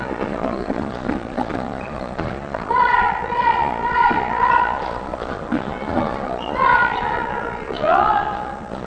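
Live basketball play on a gym's hardwood floor: the ball bouncing and feet thudding as players run, with voices calling out, longest about two and a half to four and a half seconds in and again near the end.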